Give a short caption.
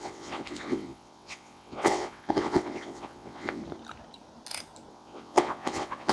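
Close-miked eating sounds of a man finishing a cup of instant ramen: chewing, slurping and swallowing noodles and broth, with frequent short wet clicks.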